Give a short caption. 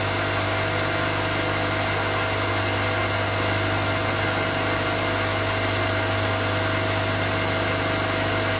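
Inverter-driven three-phase electric motor running a Bendpak vehicle-lift hydraulic pump at full speed (50 Hz): a steady hum with a fainter steady whine above it. The valve is held open, so the pump is building pressure in the press cylinder towards 3000 psi.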